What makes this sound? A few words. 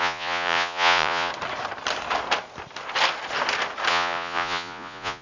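paper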